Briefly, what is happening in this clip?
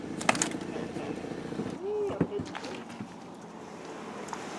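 A small boat motor running steadily at idle, with a few scattered knocks and brief voices over it.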